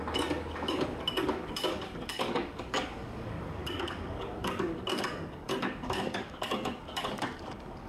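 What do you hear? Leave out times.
Metal-on-metal clinking and knocking as aluminium clamp inserts are seated in the jaws of a polyethylene pipe butt fusion machine and the clamp bolts are worked with steel spanners.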